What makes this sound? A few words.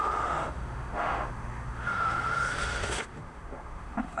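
person slurping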